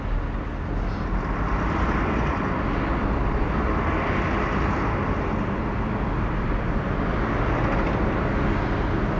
Tsentralnyy rayon, Woronesch, Oblast Woronesch, Russland - Ul. Shishkowa at night
recorded from the window of a panel flat. Construction going on
Voronezh Oblast, Russia, 6 June